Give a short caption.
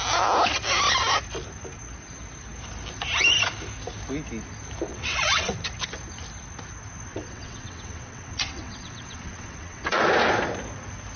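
Intermittent scraping and tearing bursts from stripping insulation off scrap copper pipe.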